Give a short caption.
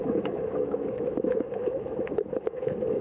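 Muffled underwater noise picked up through a camera's waterproof housing: a steady drone with scattered faint clicks and crackles.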